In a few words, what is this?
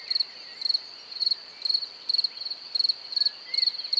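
insect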